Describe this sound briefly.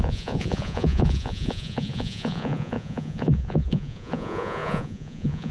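Knocks and thumps on a fishing kayak's hull.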